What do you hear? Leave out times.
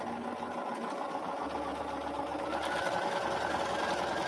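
Bernina sewing machine stitching quilt fabric.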